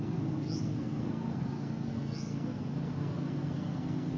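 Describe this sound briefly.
A motor vehicle's engine running.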